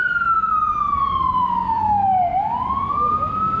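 Fire truck siren wailing loudly. Its pitch falls slowly for about two and a half seconds, then climbs again.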